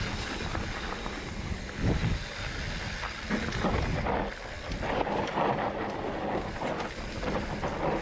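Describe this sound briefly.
Wind buffeting the microphone over a mountain bike's tyres rolling fast over loose dry dirt, with scattered knocks and rattles from the bike on the rough descent.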